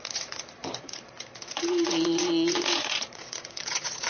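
Small plastic pieces of a squid keychain figure being handled and fitted together: scattered light clicks and crinkles. About two seconds in, a steady hummed note is held for about a second.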